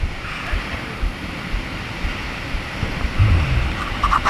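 Heavy sea surf breaking over rocks: a steady rush of water, with a deeper rumble building about three and a half seconds in as a big wave comes in. A voice cuts in just at the end.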